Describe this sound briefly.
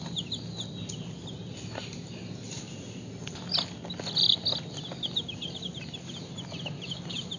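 Baby chicks peeping: a continual stream of short, high cheeps, a few of them louder, over a steady low hum.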